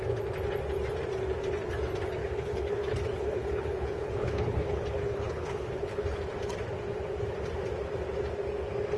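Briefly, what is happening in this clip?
Running noise of a moving Amtrak passenger train heard inside a sleeping-car room: a steady low rumble with a steady hum over it and a few light clicks.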